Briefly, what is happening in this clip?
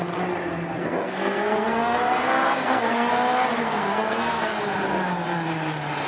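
Alpine A110 rally car's rear-mounted four-cylinder engine revved hard and lifted off over and over as it is driven through a tight slalom.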